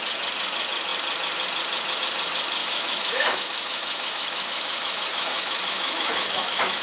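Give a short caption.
Newly installed replacement engine of a Mitsubishi Chariot running steadily at idle.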